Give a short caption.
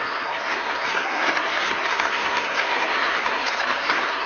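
Arena crowd applauding.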